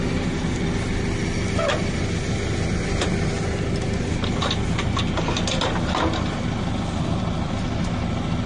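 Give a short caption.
New Holland tractor's diesel engine running steadily at a constant speed.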